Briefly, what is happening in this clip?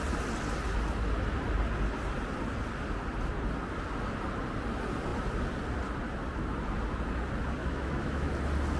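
Busy city-street traffic noise: a steady wash of passing cars with a low rumble.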